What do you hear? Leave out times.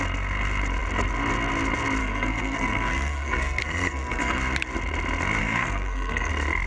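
Husqvarna TE300i two-stroke dirt bike engine being ridden, its revs rising and falling continuously under a heavy low rumble, with scattered short knocks.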